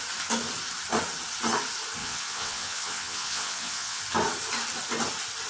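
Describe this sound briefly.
Sliced onions and garlic sizzling in hot oil in a non-stick pan, with a steady hiss.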